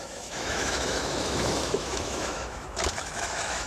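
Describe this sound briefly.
Fishing gear being handled on a kayak: scattered light knocks, scrapes and rustling.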